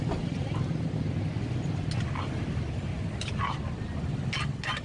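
Steady low rumble of street traffic, with a few sharp clinks in the second half from a spoon knocking and scraping in a clay mortar of papaya salad.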